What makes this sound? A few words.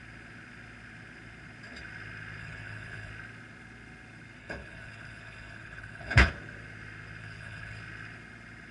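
seismic weight drop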